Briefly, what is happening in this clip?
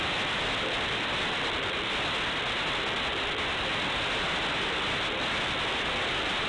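Loud, unchanging static-like hiss with no breaks or distinct events.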